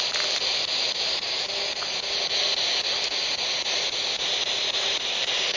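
Spirit box (radio-sweep ghost box) scanning through stations: steady static hiss, chopped by regular quick breaks several times a second as it sweeps.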